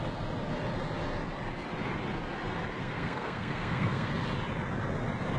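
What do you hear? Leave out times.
Steady road and wind noise inside a moving car: an even rushing with no clear engine note.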